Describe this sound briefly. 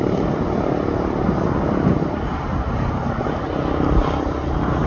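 A steady engine drone with a low hum and a few held tones, swelling slightly and easing, over a hiss of wind or road noise.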